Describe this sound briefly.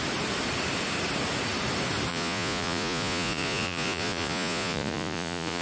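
A river flowing over rocks gives a steady rush of water.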